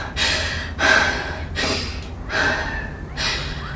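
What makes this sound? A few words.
breathing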